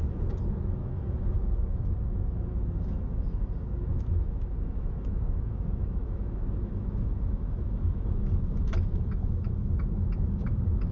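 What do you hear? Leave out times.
Inside the cab of a Fiat Toro Volcano pickup with its 2.0 diesel engine, driving on a city street: a steady low rumble of engine and road noise.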